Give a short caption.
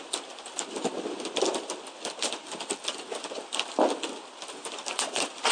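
Open fire crackling in a washing-machine-drum fire pit, with scattered sharp pops.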